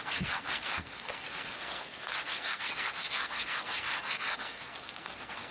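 Gloved hands scraping and rubbing packed snow blocks to carve them into shapes: a fast run of short, hissing scrape strokes, about four or five a second, easing a little in the middle.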